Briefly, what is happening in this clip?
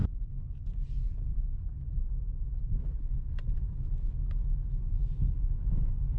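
Subaru XV's flat-four boxer engine and tyres on a gravel track, heard from beside the front wheel, with wind on the microphone. A quieter stretch of low steady engine hum comes first.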